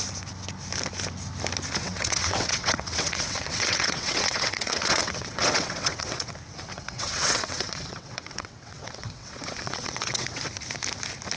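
Plastic grow bag crinkling and crackling as it is gripped and folded by hand, in a dense irregular run of small crackles.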